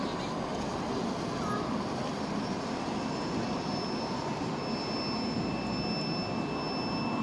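A 5-inch gauge model diesel shunter running slowly along a raised track, amid the steady murmur of a crowded hall. From about two and a half seconds in, a steady high whine sounds.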